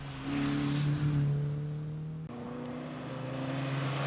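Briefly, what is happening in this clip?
Peugeot 205 four-cylinder rally car engine revving hard as it climbs through the gears and drives past, in several runs. The pitch rises in each gear and drops back at each change.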